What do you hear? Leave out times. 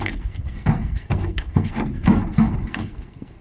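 Irregular crunching steps in snow.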